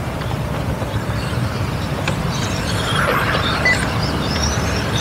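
Electric 1/10 RC touring cars with 17.5-turn brushless motors approaching: thin, high motor whines rising and falling with the throttle, with a few sharp ticks. They start about two seconds in and grow louder towards the end, over a low steady background rumble.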